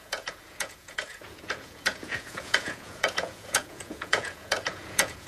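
Cobbler's leather-sewing machine running, its needle and cam mechanism clicking and knocking in a steady rhythm, about two strong beats a second with lighter clicks between.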